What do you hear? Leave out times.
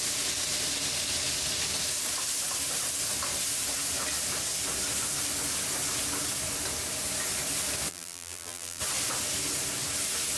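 Steady low kitchen hum with a few light clinks.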